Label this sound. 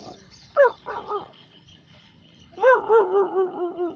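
dog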